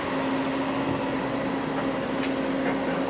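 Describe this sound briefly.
Tracked excavator working rocks into a riverbed.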